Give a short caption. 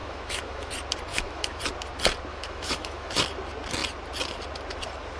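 Camping gear being handled and unpacked.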